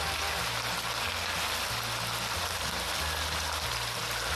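Two eggs frying in hot oil in a wok: a steady sizzle.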